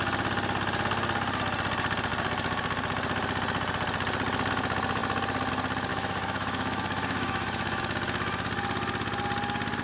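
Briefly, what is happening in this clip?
The single-cylinder diesel engine of a two-wheel walking tractor, running steadily under load as it hauls a loaded trailer through deep mud.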